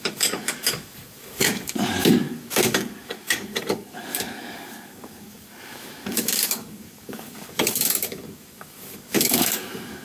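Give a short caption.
Hand ratchet wrench clicking in repeated short strokes, loosening a shock absorber mounting nut.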